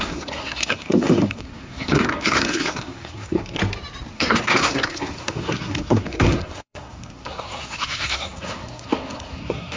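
Goat kids bleating, among knocks and handling bumps. About seven and a half seconds in comes one long, wavering bleat.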